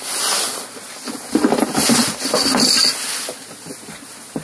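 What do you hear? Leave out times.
Handling noise at a workbench: cloth rustling and scraping, with a few light sharp clicks.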